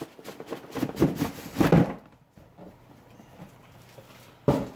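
Cardboard lid of a model kit box being slid off the box: a rustling scrape of cardboard on cardboard about a second in, loudest near two seconds, then a single knock near the end.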